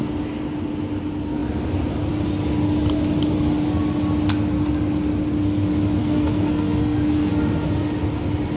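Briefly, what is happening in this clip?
Steady hum with a constant low tone throughout.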